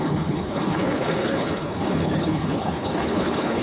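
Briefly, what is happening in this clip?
Heavy horizontal lathe running, turning a large crankshaft: a loud, steady mechanical rumble and grind, with a few sharp clicks at irregular intervals.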